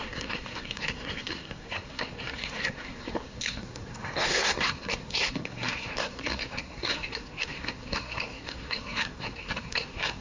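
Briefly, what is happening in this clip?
Close-miked eating of beef and pork rice soup with bean sprouts: steady wet chewing and crunching.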